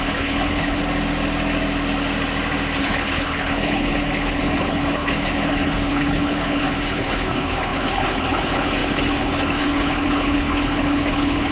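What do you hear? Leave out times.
John Deere compact tractor's small diesel engine running at a steady speed while the tractor is manoeuvred.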